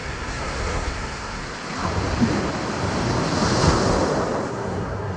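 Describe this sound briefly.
Sea waves washing onto the shore.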